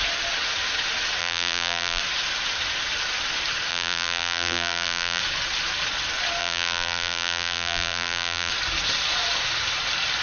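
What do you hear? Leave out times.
Ground chili spice paste sizzling steadily in a hot metal wok as pieces of catfish and onion are added, with a few sharp clinks of the metal spatula against the pan.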